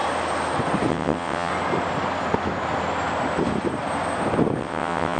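Caterpillar 345C L UHD excavator's diesel engine running steadily while broken concrete rubble clatters and crashes into a steel dump-truck bed as the bucket is emptied, a string of irregular knocks in the second half.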